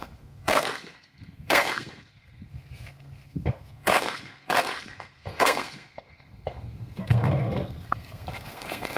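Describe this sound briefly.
Handgun shots fired in quick pairs and singles, about twenty in all.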